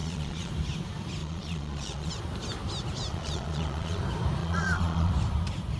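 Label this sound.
bird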